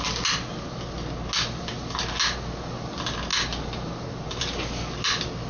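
Long-nosed butane utility lighter being clicked over and over, about five sharp clicks of its trigger-operated igniter at uneven intervals of roughly a second, with a few fainter ticks between them.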